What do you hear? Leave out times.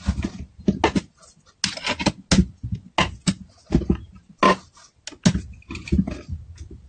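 Irregular small metallic clicks and taps from a 5 mm hex key being fitted into and turned in the axle screw of a children's scooter wheel.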